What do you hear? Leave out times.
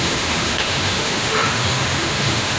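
Steady crackling sizzle of food frying in hot oil in a large pilaf cauldron.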